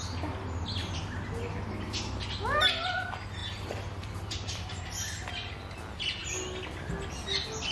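Birds chirping and calling in a walk-through aviary, with many short high chirps and one louder, sliding, cat-like call about three seconds in.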